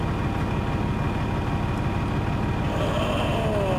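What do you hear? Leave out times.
Diesel semi-truck engines running steadily.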